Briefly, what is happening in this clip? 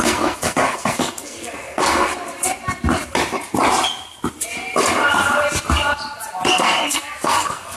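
Tennis rally on an indoor hard court.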